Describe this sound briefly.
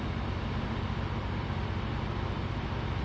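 Passenger train's diesel locomotive running steadily at a standstill, a deep, even engine hum with no change in pitch.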